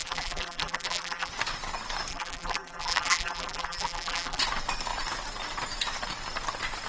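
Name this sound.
horse hooves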